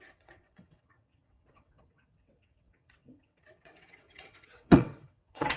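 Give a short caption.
A tarot card deck being handled on a table.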